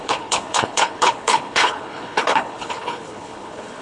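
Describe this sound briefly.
A hammer strikes a shoe held on a metal last about a dozen times.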